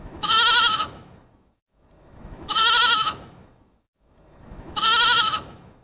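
A sheep bleating three times, each a short, quavering bleat about two seconds apart.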